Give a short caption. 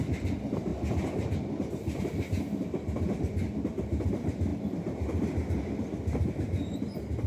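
A Class 66 diesel locomotive passing at speed with a long train of cement tank wagons.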